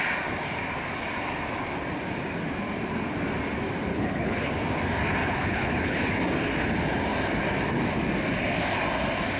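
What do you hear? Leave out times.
Airbus A319-111 airliner's twin CFM56-5B turbofans running at taxi power, a steady high whine over a lower hum that swells and eases a little as the aircraft taxis closer.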